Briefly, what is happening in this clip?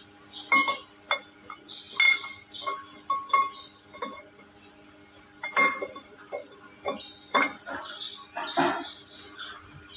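Irregular metal clinks and knocks as a steel camshaft is slid by hand into a Perkins diesel engine block, its lobes and journals catching on the block's bearing bores, each clink ringing briefly.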